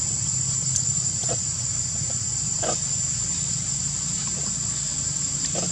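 A steady high-pitched insect drone over a low rumble, with a few short faint squeaks.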